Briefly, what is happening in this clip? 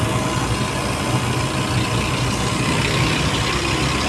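Steady engine and road noise inside a moving car's cabin, a low even drone.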